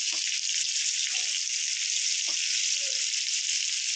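Sliced onions sizzling steadily in hot oil as a spatula stirs them, with two light spatula knocks against the pan.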